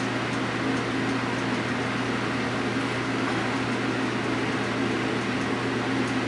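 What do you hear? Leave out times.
Steady mechanical hum.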